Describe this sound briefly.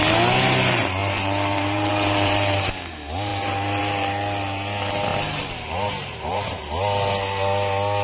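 Small two-stroke brush-cutter engine on a hand-pushed wheeled mower running at high speed as its spinning blade cuts through thick weeds. Its pitch dips briefly several times under the load and climbs back each time.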